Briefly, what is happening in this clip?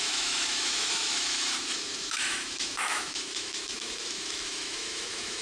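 Lego Mindstorms NXT and Power Functions motors whir steadily as the shooter robot runs, with sharp plastic clacks from its mechanism.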